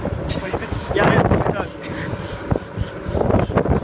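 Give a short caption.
Twin Yamaha V250 outboard motors running under way with rushing wake water, much of it covered by wind buffeting the phone's microphone.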